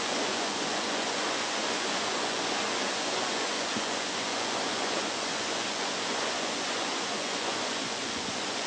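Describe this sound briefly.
Toccoa Falls, a 186-foot waterfall, roaring.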